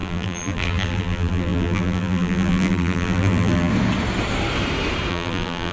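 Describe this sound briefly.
Street traffic at a streetcar stop as a vintage PCC streetcar rolls up along the rails and stops.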